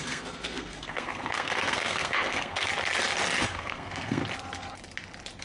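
Thin plastic packaging of rice cakes crinkling and rustling as hands open the bag and handle the wrapped pieces, loudest in the middle and dying away near the end.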